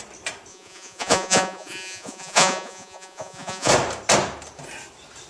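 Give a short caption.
Sheet-metal ballast cover of a fluorescent light fixture being pressed and snapped into place by hand: a string of separate sharp clicks and knocks.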